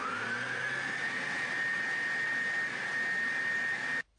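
Electric stand mixer beating muffin batter, its motor whine rising in pitch over the first second as it speeds up, then holding steady. The whine cuts off suddenly near the end as the mixer is switched off with the batter done.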